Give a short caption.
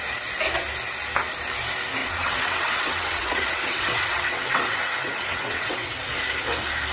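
Freshly ground onion-tomato masala paste frying in hot oil in a pan: a steady sizzle with a few faint clicks.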